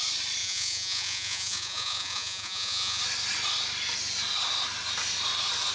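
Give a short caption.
Compressed-air siphon spray gun hissing steadily as it blasts cleaning solvent over an engine cylinder head.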